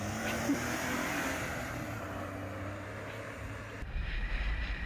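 A 1994 Honda Acty kei truck's small three-cylinder engine running as the truck drives by, with tyre and road noise. About four seconds in, the sound changes to wind buffeting a microphone riding in the truck's bed, with the engine's whine faint underneath.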